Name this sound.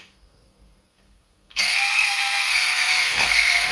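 electric screwdriver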